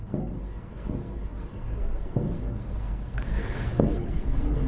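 Pen writing on an interactive smart-board screen: a few light taps as the pen touches down, about four in all, with scratchy rubbing strokes in between that grow busier in the second half.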